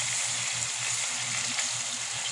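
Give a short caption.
Tuna steaks sizzling steadily in bubbling butter and sauce in a nonstick frying pan, with a steady low hum underneath.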